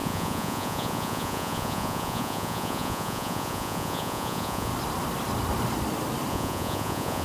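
Steady outdoor background noise with a faint low hum and a few faint, short high chirps scattered through it.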